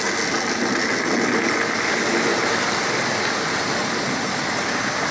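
OO-gauge model tank locomotive and coaches running on sectional model railway track: a steady rolling rattle of small wheels and motor, slightly louder a second or two in as the train passes closest.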